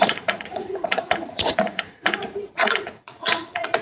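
Irregular metallic clicks and knocks of hand tools and metal parts being worked on a pocket bike's engine while its ignition coil is taken off.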